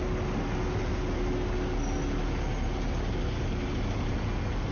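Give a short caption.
Diesel engines of road-works machinery, an excavator and a wheel loader, running close by amid street traffic.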